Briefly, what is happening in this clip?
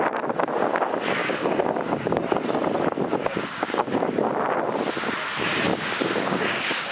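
Wind buffeting the camera microphone: a loud, steady rushing noise that flutters irregularly.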